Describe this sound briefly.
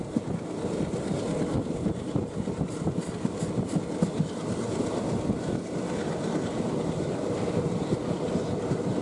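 A passenger train running at speed, heard from inside a coach: a steady rumble and rattle of wheels on the track.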